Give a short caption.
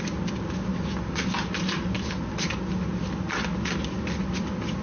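A deck of tarot cards being shuffled by hand: quick, irregular soft clicks and slaps of cards against each other.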